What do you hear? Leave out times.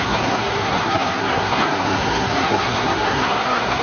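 A Nordberg mobile rock crusher running and crushing brick rubble, a loud, steady noise, with the diesel engine of a Kobelco SK210 excavator working alongside it, its low hum rising and falling.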